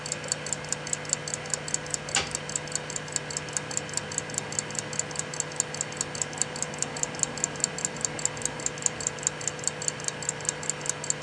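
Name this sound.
pocket watch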